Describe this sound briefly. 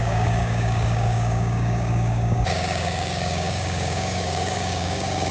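Modified farm tractor's diesel engine running hard under heavy load as it drags a chained sled of iron weight plates, with repeated surges in revs.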